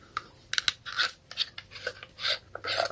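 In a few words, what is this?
flashlight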